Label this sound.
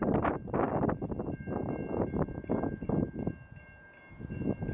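train horn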